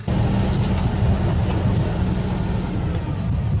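Vehicle engine running as the vehicle moves off, a loud steady rumble that comes in suddenly a fraction of a second in.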